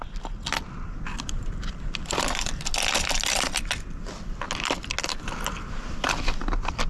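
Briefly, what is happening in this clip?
Close rustling, crinkling and irregular clicking of handling noise.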